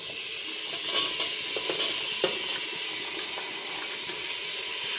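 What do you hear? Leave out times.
A steel ladle stirs a frying tomato masala in a pressure cooker, clinking and scraping against the pot over a light sizzle.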